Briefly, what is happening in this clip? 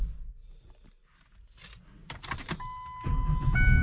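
Inside a car.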